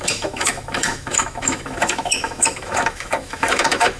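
Thumb nuts on the Mellotron's key-bed studs being unscrewed by hand: a run of small irregular clicks with a few short high squeaks in the middle.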